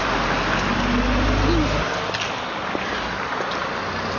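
Street traffic noise from passing vehicles, with a low rumble for the first two seconds that then eases off.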